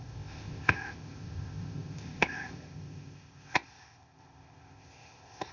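Chef's knife slicing a tomato into rounds, its blade knocking sharply on a wooden cutting board four times, about every one and a half seconds.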